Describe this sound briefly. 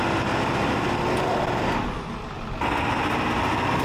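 Pickup truck with a slide-in camper driving up a steep, rutted dirt hill, its engine working steadily under load.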